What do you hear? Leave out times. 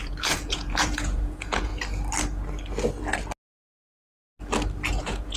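Close-up crunching and chewing of crisp lechon de leche (roast suckling pig) skin and meat, with many sharp crackles.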